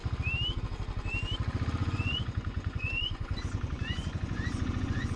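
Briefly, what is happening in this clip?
Motorcycle engine running steadily under way, its rapid firing pulses loud throughout.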